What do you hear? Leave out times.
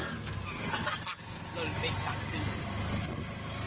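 Motorcycle tricycle engine running steadily, heard from inside the sidecar while riding.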